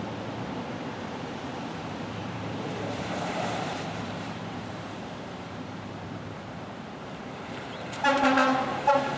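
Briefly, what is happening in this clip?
Fire department aerial ladder truck responding: its engine rumbles.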